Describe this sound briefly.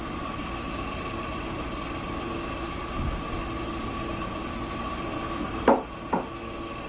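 Steady machine-like hum with a few constant tones.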